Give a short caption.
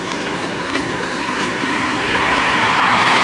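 Loaded wheelbarrow rolling over a gravel path, its wheel rumbling and rattling with scattered small clicks.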